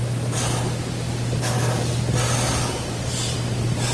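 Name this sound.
marker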